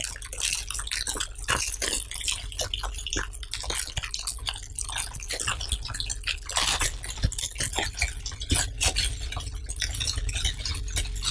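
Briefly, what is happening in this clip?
Clear plastic packaging bag crinkling and crackling in irregular bursts as it is handled and opened.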